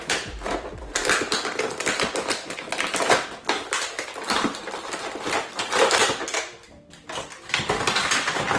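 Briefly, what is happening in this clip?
Stiff clear plastic packaging tray crackling and clicking as an action figure is pried and worked out of it by hand.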